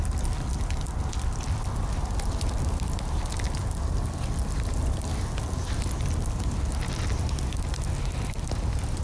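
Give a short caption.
Fire crackling, with scattered sharp pops over a steady low rumble.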